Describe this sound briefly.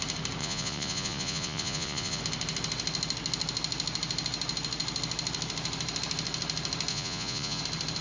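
Homemade crank-and-rocking-arm magnet engine rig running steadily, driven by a battery-powered electric motor: a fast, even mechanical clatter with a steady high whine over it.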